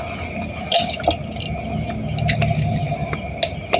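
An egg cracked against a bowl and emptied into it: a sharp tap at the start, another tap about a second in, then a few soft wet sounds and light clicks.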